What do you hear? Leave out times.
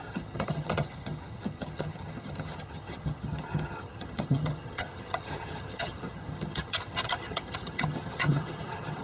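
Screwdriver tips clicking and scraping against the steel spring retainer of an NV4500 shifter stub in sporadic sharp metal taps while the spring is being compressed and twisted into place.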